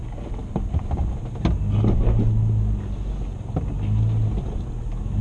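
Toyota FJ Cruiser's V6 engine running at low revs under load while crawling over rocks, heard from inside the cabin, its drone swelling twice. A few sharp knocks sound through it as the vehicle works over the rocks.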